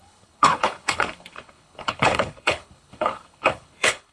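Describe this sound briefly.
Sharp clicks and knocks of wooden pencils and a pencil sharpener being handled on a wooden desk, in four short clusters.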